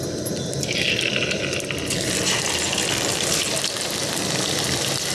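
Hot oil in a kadhai beginning to sizzle and crackle about a second in, as handfuls of onion and okra pakora batter are dropped in to deep-fry. It runs over a steady low rush.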